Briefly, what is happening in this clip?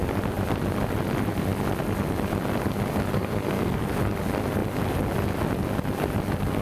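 Drone's propellers whirring steadily, with wind rushing over the microphone.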